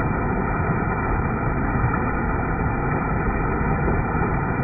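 Floodwater in a creek pouring over a small rock-ledge waterfall: a steady, low, muffled rushing. It is heard slowed down with the slow-motion footage, which pitches the water sound low.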